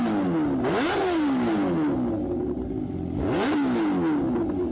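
Kawasaki Ninja H2R's supercharged inline-four engine revving in sharp blips, the pitch shooting up and falling back three times: at the start, about a second in, and about three and a half seconds in.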